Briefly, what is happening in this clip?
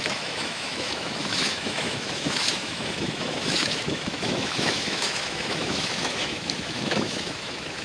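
Wind buffeting the microphone over a choppy sea.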